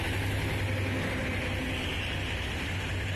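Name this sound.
freight train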